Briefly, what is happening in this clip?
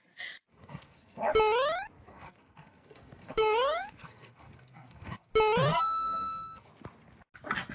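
Dogs vocalising across several short clips.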